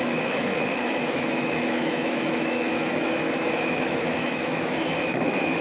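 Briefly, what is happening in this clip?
Double-stage plastic scrap recycling extruder line running: a steady machine drone with several steady low hums and a steady high whine over it.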